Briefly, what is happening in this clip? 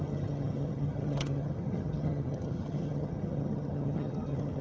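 Local electric train heard from inside the passenger car, running at reduced speed under a strong-wind restriction: a steady rumble throughout.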